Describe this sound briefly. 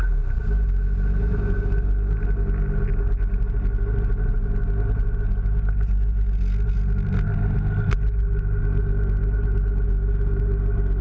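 Sea-Doo XP's 920cc big-bore two-stroke twin engine coming off the throttle.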